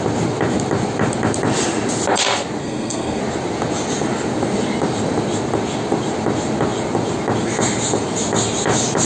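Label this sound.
crayon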